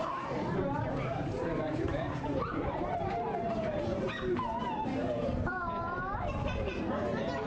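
Overlapping chatter of several children and adults talking at once, with higher children's voices rising above the rest and no single voice clear.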